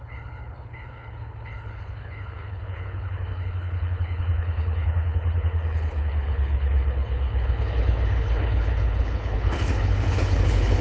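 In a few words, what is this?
diesel train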